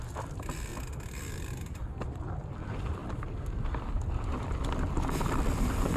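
Mountain bike rolling on a dirt trail: the rear hub's ratchet ticks rapidly while coasting, over a steady rumble of tyres on dirt that grows louder in the last couple of seconds as speed picks up.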